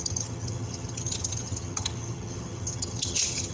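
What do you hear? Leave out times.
Hard-boiled eggshell cracking and peeling off by hand: scattered small crackles and clicks.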